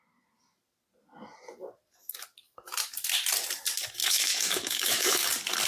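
Plastic wrapper of a Panini Prizm basketball card pack crinkling as it is handled and torn open by hand. There are faint handling sounds at first, then steady loud crinkling from about two and a half seconds in until near the end.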